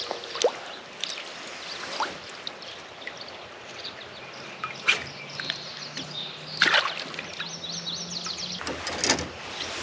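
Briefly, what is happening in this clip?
Small water sounds at a kayak, light sloshing and trickling, with scattered clicks and knocks through the quiet.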